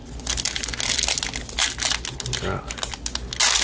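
Crinkling foil wrapper of a 2020 Score football trading-card pack as it is picked up and handled, a run of sharp crackles that grows to its loudest burst near the end.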